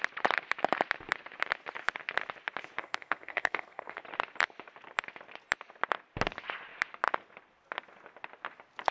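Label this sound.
dry grass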